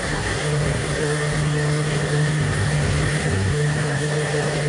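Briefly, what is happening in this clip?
Boat engine running steadily as the boat cruises, a constant low drone over rushing wind and water noise.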